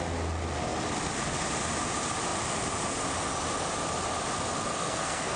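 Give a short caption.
Single-engine propeller aerobatic plane in flight, heard from a camera on its fuselage. A steady engine and propeller drone sits under loud wind rush.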